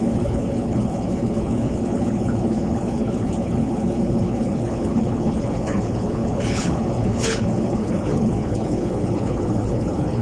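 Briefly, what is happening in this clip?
Pots boiling and simmering on a gas stove, a steady bubbling.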